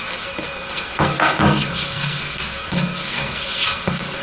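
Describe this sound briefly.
Hands rubbing and handling a felted wool hat while a fabric band is wrapped around it, a rustling broken by scattered light knocks and clicks.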